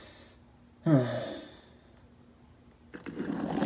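A person's sigh about a second in, a short breath before it and a falling voiced exhale. From about three seconds in, a rough scraping rumble as a hand pushes a diecast toy car across the wooden floor.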